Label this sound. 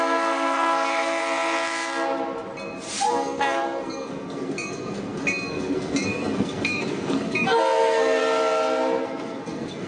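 railroad crossing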